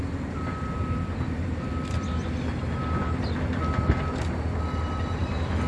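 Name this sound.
reversing alarm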